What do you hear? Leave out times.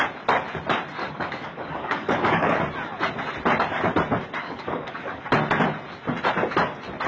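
Heavy hailstorm.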